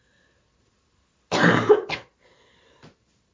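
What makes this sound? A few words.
cough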